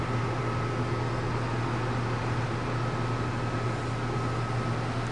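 Camper air conditioner running: its blower fan rushing air over a steady electrical hum with a faint thin tone above it.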